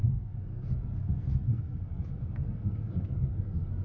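Car moving slowly, heard from inside the cabin: a steady low rumble of engine and tyres.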